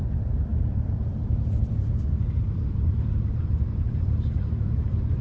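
Low, steady rumble of a bus heard from inside its cabin: engine and road noise with a faint steady hum above it.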